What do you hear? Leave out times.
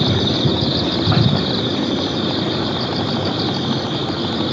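Night insects chirring steadily in one constant high trill, over a steady low background noise.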